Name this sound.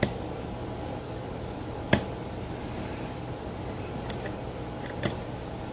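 lock pick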